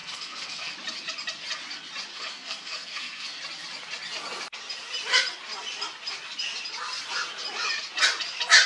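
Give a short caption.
Black-crowned night herons at a nest with downy chicks: a fast, even ticking chatter.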